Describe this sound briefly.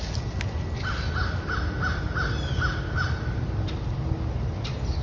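Wild birds calling outdoors.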